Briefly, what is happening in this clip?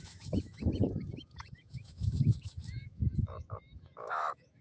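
Francolin (teetar) chicks dust-bathing in dry soil: irregular soft scuffling and flicking of dirt.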